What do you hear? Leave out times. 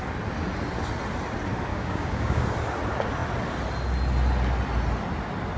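City street traffic noise: a steady wash of passing vehicles.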